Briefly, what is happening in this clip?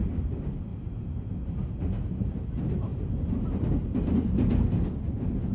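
Shonan-Shinjuku Line electric commuter train running at speed, heard from inside a car.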